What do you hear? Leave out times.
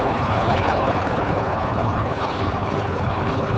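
A pack of cruiser motorcycles riding at highway speed, a steady engine drone mixed with wind and road noise.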